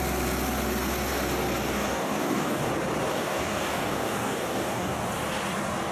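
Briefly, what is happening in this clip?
Heavy trucks driving on a highway.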